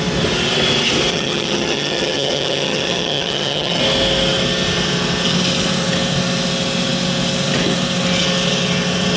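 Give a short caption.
iRobot Roomba i3+ robot vacuum running on a hardwood floor: a steady whir of its suction fan and brush motors, with a few brief clicks along the way.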